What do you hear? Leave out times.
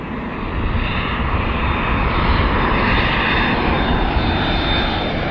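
McDonnell Douglas MD-82 airliner on landing approach, its two rear-mounted Pratt & Whitney JT8D turbofans giving a steady jet rumble.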